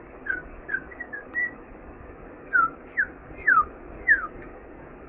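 Caged rosy-faced (peach-faced) lovebirds chirping: a run of short, high chirps, most falling in pitch. The loudest few come a little past the middle.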